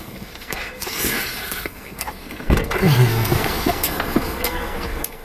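Two men chewing big mouthfuls of burger, with small clicks and rustles of food handling. A sharp thump comes a little under two and a half seconds in, followed by a short falling grunt through a full mouth.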